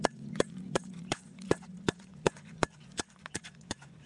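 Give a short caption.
Wooden pestle pounding dried red chilies and garlic in a stainless steel bowl.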